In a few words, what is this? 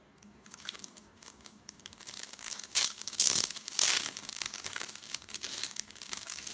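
plastic bag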